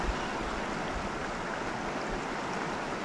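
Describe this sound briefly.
Mountain stream water rushing steadily.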